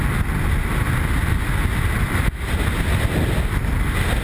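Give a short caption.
BMW R1150 GS's boxer-twin engine running at steady cruising speed under rushing wind on the camera's microphone, a dense, steady noise.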